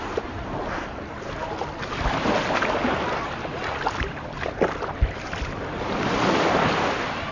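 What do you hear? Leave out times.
Small Mediterranean waves washing up and drawing back over a pebble shoreline.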